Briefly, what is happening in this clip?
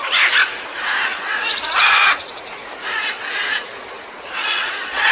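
Steady rush of a small rocky forest stream with birds calling over it.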